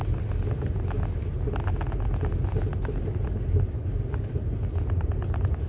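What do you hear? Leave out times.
Low, steady road rumble heard inside a vehicle's cabin as it drives slowly over a wet dirt road, with scattered small clicks and ticks throughout.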